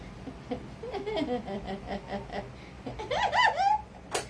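A woman laughing: a run of short, rhythmic ha-ha pulses, then a higher giggle, with a single sharp click near the end.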